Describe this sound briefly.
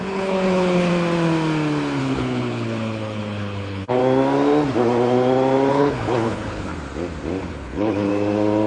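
Kawasaki Z900's inline-four engine revving as the bike accelerates.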